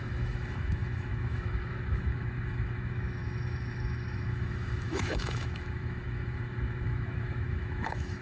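Golf club striking a ball off pine straw: a sharp double click a little past halfway. A single sharp click follows about three seconds later.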